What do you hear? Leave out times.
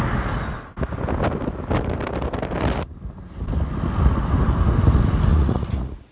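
A car driving along a street, heard from inside.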